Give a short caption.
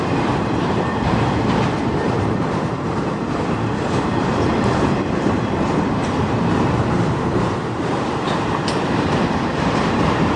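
Freight train of autorack cars rolling past: a steady rumble of steel wheels on the rails with a clickety-clack over the rail joints.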